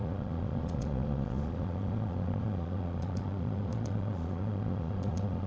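Computer keyboard keys clicking: four quick pairs of clicks spread through the stretch, over a steady low electrical hum.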